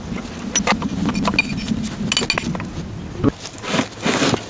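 Metal clinks and knocks from an old engine block and its crankshaft being handled and turned over by hand, with a quick run of sharp clinks about halfway through.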